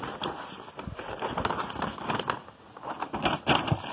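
Rustling and scraping of packaging as a canvas duffel bag is tugged out of a cardboard box, with scattered crackles and knocks.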